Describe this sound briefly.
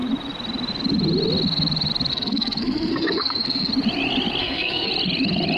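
Layered chorus of frog calls.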